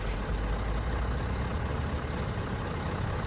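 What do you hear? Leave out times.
Scania tractor unit's diesel engine running as it reverses under the trailer and shunts, with a reversing beeper.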